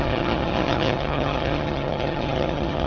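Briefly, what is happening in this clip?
Petrol lawn mower engine running steadily in the background, with a shaving brush scrubbing lather onto a face.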